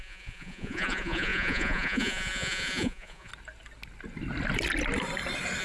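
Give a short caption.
Scuba diver breathing through a regulator underwater.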